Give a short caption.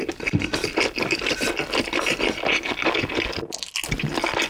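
Close-miked chewing of a mouthful of carbonara fire noodles (carbo buldak), with wet clicking mouth sounds in quick succession. It comes in stretches broken by brief pauses.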